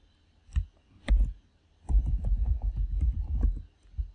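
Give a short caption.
Typing on a computer keyboard: quick runs of keystrokes broken by short pauses, with a couple of single key presses in between.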